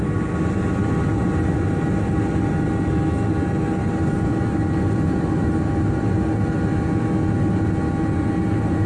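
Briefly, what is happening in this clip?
Cabin sound of a Boeing 737-800's CFM56-7B turbofan engines at takeoff power during the takeoff roll.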